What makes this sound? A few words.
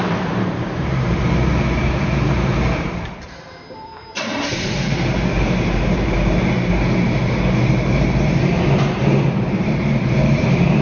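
truck engine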